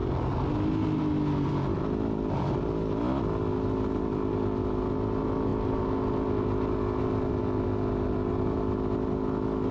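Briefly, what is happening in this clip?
Engine running.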